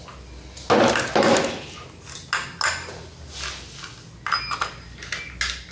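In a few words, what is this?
saw chain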